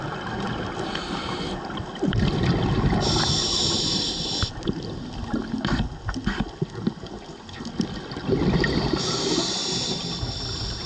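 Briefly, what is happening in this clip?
Scuba diver breathing through a regulator underwater.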